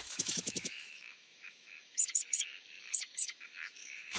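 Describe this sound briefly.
A string of short animal sound clips. First comes low pigeon cooing with wing flaps.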